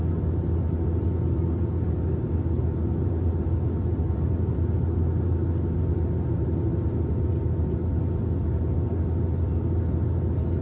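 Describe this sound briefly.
Cabin noise inside a Dash 8-400 turboprop airliner on final approach: the steady drone of its Pratt & Whitney PW150A engines and six-blade propellers. It is a strong low hum with a couple of steady higher tones above it.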